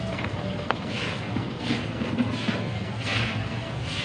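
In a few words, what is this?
broom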